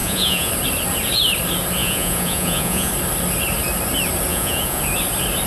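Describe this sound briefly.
Outdoor ambience of many small birds chirping over a steady high-pitched insect drone.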